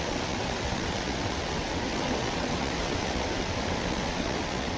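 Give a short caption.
Water rushing through the sluices of a river lock's steel lower gates as the lock chamber empties, a steady, even rush of churning water.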